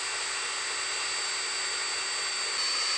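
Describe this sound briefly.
DeWalt 20V cordless drill boring a pilot hole in a pine board with a thin 1/8-inch bit.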